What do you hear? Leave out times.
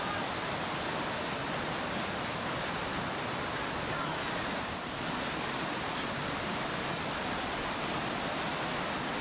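Whitewater rapid pouring over a rock ledge: a steady, loud rush of churning river water.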